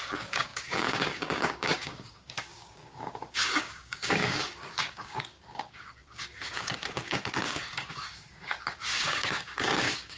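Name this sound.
book pages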